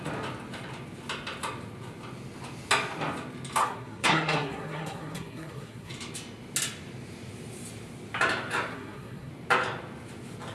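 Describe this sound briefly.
Scattered metal knocks and clanks from a hand tool working at the lower cabinet panel of a Delta band saw's stand, as the panel is taken off to reach the drive belt. The hits come singly and in quick pairs.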